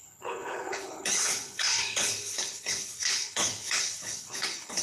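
Steel ladle scraping and stirring coriander seeds as they dry-roast in an iron kadai: a run of quick scraping strokes, about three a second, starting about a second in.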